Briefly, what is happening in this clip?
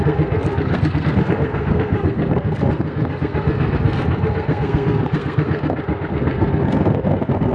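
Engine of a motorized outrigger fishing boat (bangka) running steadily, underway at sea.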